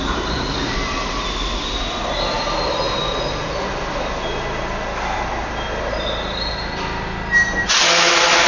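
NYC subway G train pulling into a station and slowing, its wheels and brakes squealing in thin high tones over the rumble. About eight seconds in, as the train comes to a stop, a loud hiss of air from the brakes starts and then fades.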